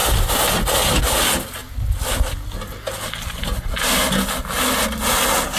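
A shovel scraping and scooping cement mix across a concrete tent floor: a quick run of scrapes for about two seconds, then fainter, scattered scrapes.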